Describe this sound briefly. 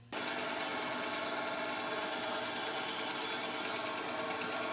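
Sharp plastic clicks and snaps as the dome of an LED bulb is pried off with pliers and a screwdriver.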